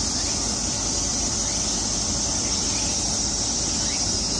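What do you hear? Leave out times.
A chorus of insects shrilling steadily, high-pitched.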